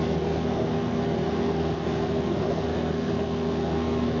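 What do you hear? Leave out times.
Piston engine and propeller of a single-engine high-wing light aircraft droning steadily in flight, heard inside the cabin with rushing air noise.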